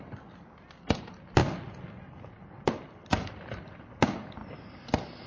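Aerial fireworks shells bursting: about seven sharp bangs at uneven intervals, each trailing off in a short echo. A faint falling whistle comes in near the end.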